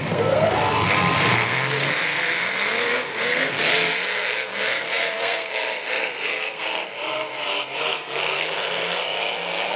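Demolition derby cars' engines revving hard, one climbing sharply in pitch about half a second in, then several engines holding high revs with a wavering, pulsing tone.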